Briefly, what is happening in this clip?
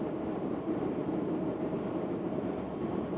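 Steady tyre rumble and engine noise of a car driving along an asphalt road, heard from inside the car.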